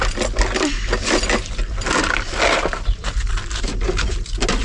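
An irregular run of light clicks, knocks and rustling from things being handled.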